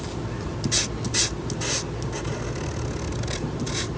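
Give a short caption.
A colouring tool stroking back and forth on paper.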